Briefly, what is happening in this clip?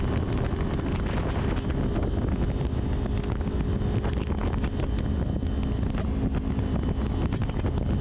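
Wind buffeting the microphone over a vehicle engine running steadily while travelling along a road.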